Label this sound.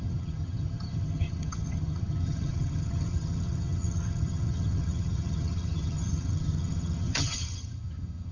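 air rifle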